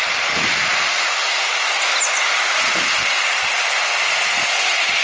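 John Deere 6230 tractor's diesel engine working steadily under load as it pulls a mounted reversible plough, heard from a distance as an even drone. A few short, high bird chirps come a little before the middle.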